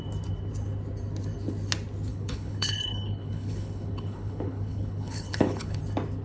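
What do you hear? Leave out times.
Hand work on small parts: scattered sharp clicks and snips.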